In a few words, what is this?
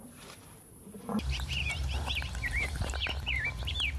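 animal calls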